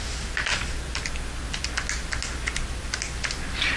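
Buttons of a TI-84 Plus graphing calculator being pressed as a division is keyed in: a run of faint, light, irregularly spaced clicks.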